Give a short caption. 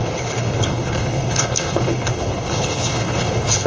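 Small craft scissors snipping and handling paper: a few faint, short snips and rustles.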